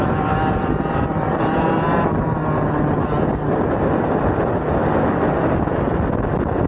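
Two-stroke racing kart engines running, loud and continuous, with a higher engine whine heard over the first couple of seconds.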